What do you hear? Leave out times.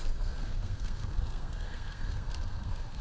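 Wind buffeting the microphone, a loud, steady low rumble, with a few faint clicks over it.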